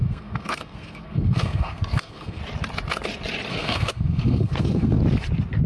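Hand pruning shears snipping small custard apple branches: a run of sharp irregular clicks, with leaves rustling, over a low rumble.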